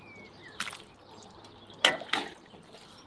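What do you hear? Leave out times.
Metal serving spoon clinking and scraping against a ceramic plate and cooking pot as thick meat and vegetable stew is spooned out, with soft wet plops of food. Several sharp clinks, the loudest late on.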